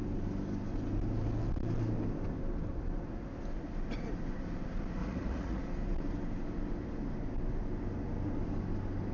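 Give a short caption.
Car engine and road noise heard from inside the cabin while driving: a steady low drone whose engine note shifts a few times as the speed changes.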